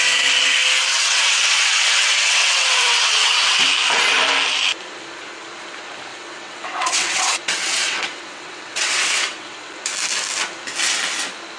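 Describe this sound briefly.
Angle grinder with a cut-off disc cutting galvanized sheet metal, its pitch wavering under load.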